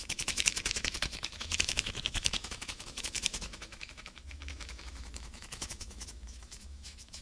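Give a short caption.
Rubber gloves rubbing and crinkling close to a binaural microphone, making a dense crackling rustle.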